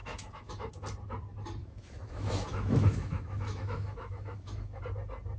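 Labrador retriever panting, faint quick breaths through an open mouth, a little louder about two and a half seconds in.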